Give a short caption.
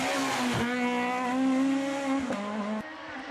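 Peugeot 106 S16 rally cars' tuned 1.6-litre 16-valve four-cylinder engines at full throttle, one car after another. The pitch climbs and drops repeatedly with gear changes and lifts off the throttle, and the level dips briefly between passes.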